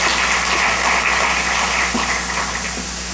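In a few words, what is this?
applause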